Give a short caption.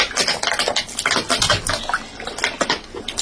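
Close-miked eating sounds: a person chewing yam fufu with egusi soup.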